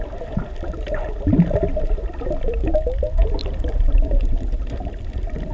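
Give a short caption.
Water sounds picked up by a camera underwater.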